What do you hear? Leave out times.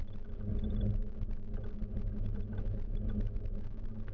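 Steady low rumble of wind and road vibration picked up by a handlebar-mounted camera on a bicycle rolling over stone paving, with a few light rattling clicks.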